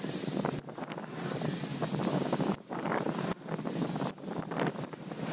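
Strong wind buffeting a helmet-mounted camera's microphone while riding a bike, cutting out for a moment several times.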